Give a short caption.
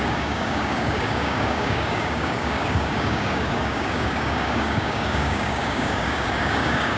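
Steady wash of rain and road traffic noise.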